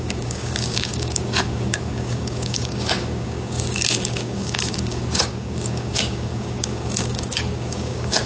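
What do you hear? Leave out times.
Peachybbies Salted Caramel Cookie Crunch foam slime, thick with small foam beads, being poked, pulled and squeezed by hand: irregular crisp pops and crackles.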